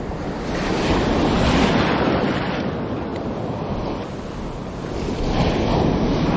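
Baltic Sea surf breaking on the shore, swelling and easing twice, with wind buffeting the camera microphone. It is heard muffled through a cheap, rain-soaked windscreen, and there is a low bump on the microphone right at the start.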